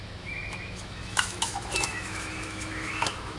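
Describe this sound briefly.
Birds calling in the background, with short steady calls. A few sharp light knocks come from kitchen items being handled on the counter.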